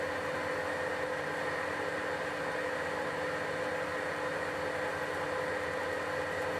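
Metal lathe running steadily while a boring bar cuts the inside of a spinning aluminium bore. The sound is an even machine hum with a few held tones under a constant cutting hiss.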